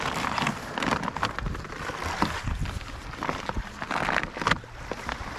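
Scattered knocks and rustles of a folding kayak being handled as someone gets into it, with wind rumbling on the microphone.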